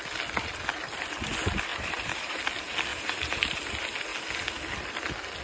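Wind buffeting the microphone in uneven low gusts as a bicycle rolls along a dirt forest path, over a steady hiss of tyre and air noise with scattered small clicks and rattles.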